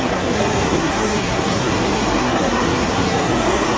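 Steady rushing of water pouring over a dam spillway, an even, unbroken roar of falling water.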